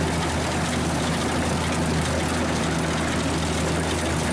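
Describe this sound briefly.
Kubota DC70 combine harvester's diesel engine running steadily as the machine cuts and threshes rice, a loud low drone over a constant hiss.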